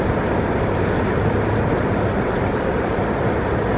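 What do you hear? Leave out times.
Water of a river swollen after a typhoon, flowing steadily, with small waves lapping against the stones at the water's edge.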